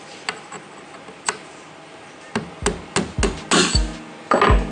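A hammer tapping a steel punch to drive the spring split pin that holds the action out of a Martini .310 Cadet rifle's receiver. A few faint clicks, then several sharp metal taps in quick succession in the second half, some with a short ring, the loudest near the end.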